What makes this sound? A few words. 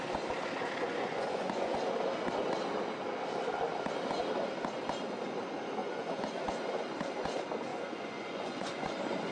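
train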